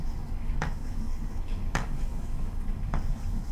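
Chalk tapped against a blackboard to mark dots, four short sharp taps about a second apart.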